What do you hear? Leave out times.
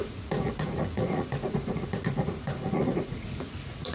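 Writing on paper.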